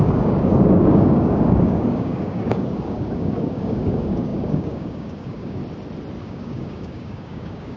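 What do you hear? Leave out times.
Thunder over steady rain.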